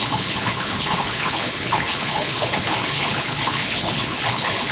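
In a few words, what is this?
water tap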